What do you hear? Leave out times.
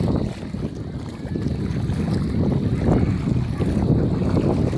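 Wind buffeting the microphone over water sloshing and splashing as someone wades through shallow sea water.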